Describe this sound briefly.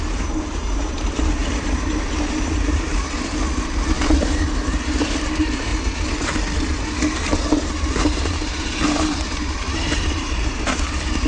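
Traxxas TRX-4 RC crawler's electric motor and drivetrain whining steadily as it drives over gravel, with a low rumble.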